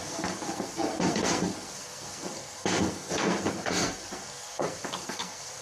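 Half a dozen sharp knocks and clatters of kitchenware, the loudest bunched in the middle, as a plastic blender jug is handled and set on the stove beside an aluminium karahi with a wooden spoon in it. Under them, the faint sizzle of sliced onions frying in oil.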